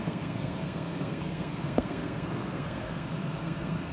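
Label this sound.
machine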